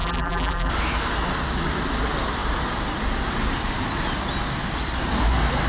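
Steady low rumble of a heavy road convoy's engines: the escort van and the truck hauling an Airbus A380 fuselage section, running at low speed. A couple of louder low bumps come near the end.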